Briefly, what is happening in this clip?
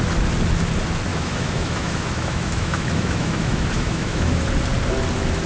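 Thunder rumbling over steady rain.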